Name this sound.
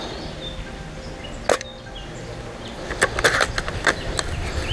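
airsoft rifle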